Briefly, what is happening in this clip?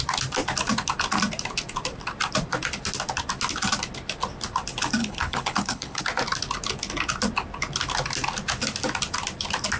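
Continuous typing on a Razer DeathStalker V2 Pro low-profile wireless keyboard with linear red optical switches: a fast, uneven stream of keystroke clacks.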